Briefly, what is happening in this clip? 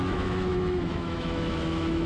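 Kawasaki Ninja 250 parallel-twin race bike under hard throttle, heard onboard. The engine note climbs in pitch and drops back again and again as the rider works up and down the gears.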